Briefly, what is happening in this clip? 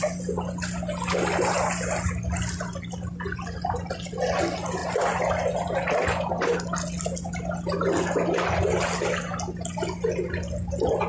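Small sea waves lapping and sloshing against rocks at the waterline, in irregular surges.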